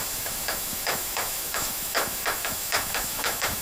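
Chalk tapping on a chalkboard as a word is written: faint, irregular light clicks, about four a second.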